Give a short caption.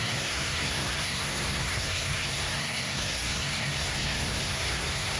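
Bitter melon, salted egg, tomato and onion sizzling in oil in an aluminium wok as they are stirred with a spatula.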